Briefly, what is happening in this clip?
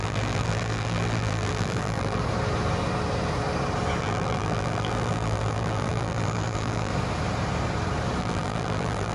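Farm tractor engine running steadily, heard from the cab.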